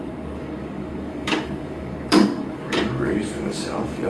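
Two sharp clicks about a second apart, the second louder, over a steady low hum from room equipment, with faint voices near the end.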